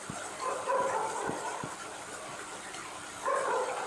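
Marker pen writing on a whiteboard: faint scratching and small taps of the felt tip, with two slightly louder squeaky strokes, one about a second in and one near the end.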